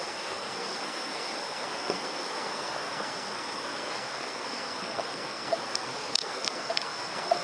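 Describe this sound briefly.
A shallow, fast-flowing river rushing steadily over stones.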